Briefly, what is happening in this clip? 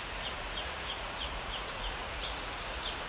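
Insects trilling in one high, unbroken note.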